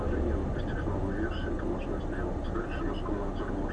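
Steady low drone of a car's engine and road noise heard inside the cabin, with a car-radio voice talking indistinctly over it.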